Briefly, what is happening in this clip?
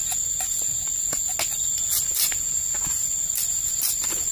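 Machete and sickle blades striking and scraping sugarcane stalks to peel off the rind, giving irregular sharp clicks, over a steady high insect drone.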